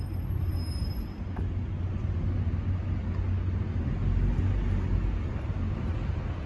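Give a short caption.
Street traffic with city buses and cars running.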